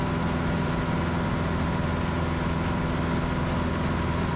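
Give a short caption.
Cessna 162 Skycatcher's four-cylinder Continental O-200 engine and propeller in cruise flight, heard from inside the cockpit as a loud, steady drone that holds the same pitch throughout.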